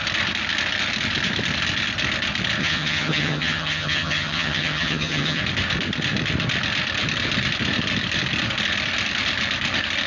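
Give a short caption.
Massey Ferguson 260 tractor's three-cylinder diesel engine running steadily under working load while pulling a mounted maize planter.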